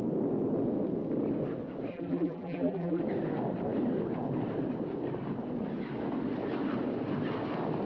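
Curling stone rumbling steadily down the ice while corn brooms sweep in front of it, with faint brushing strokes over the low rumble.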